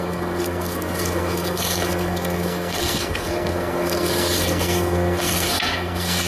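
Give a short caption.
Wooden cabinet-door frame pieces being handled and fitted together at the corner joints.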